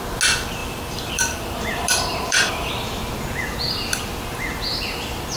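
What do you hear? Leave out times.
A metal ladle and spoon clinking against a ceramic soup bowl.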